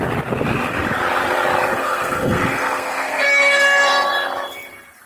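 Diesel train horn from an approaching train: one steady blast of about a second and a half, a little past the middle, over a rushing noise that fades out near the end.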